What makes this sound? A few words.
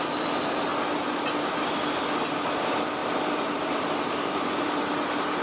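machinery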